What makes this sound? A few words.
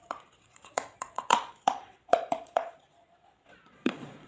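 clay crunching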